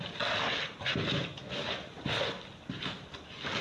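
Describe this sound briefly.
Wooden spoon beating creamed butter and sugar by hand in a plastic mixing bowl.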